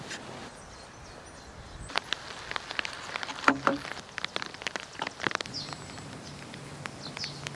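A shovel biting into soil at the start, then a run of sharp clicks and knocks with footsteps on dirt as a plastic drain pipe is handled and laid in a trench.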